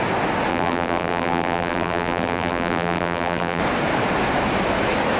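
Steady rushing noise of surf breaking on a sandy beach, mixed with wind on the microphone.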